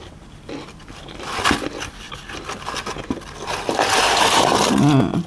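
Crisp papadums crackling and rustling against each other and a plastic tub as they are pulled out. There is a sharp knock about one and a half seconds in, and the crinkling gets louder and denser in the last two seconds.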